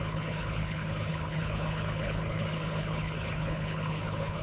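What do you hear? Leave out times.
Motor cruiser's engine running steadily at an even speed, a constant low hum.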